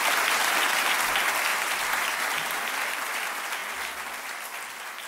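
Audience applauding, a steady patter of clapping that gradually fades away.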